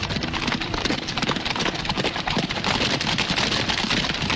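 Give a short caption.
Many horses galloping together: a dense, continuous clatter of hoofbeats as a body of cavalry rides out.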